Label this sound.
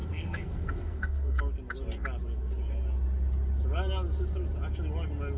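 truck cab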